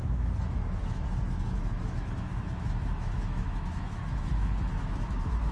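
Cars and pickup trucks driving past on a street, their engines and tyres making a steady low noise.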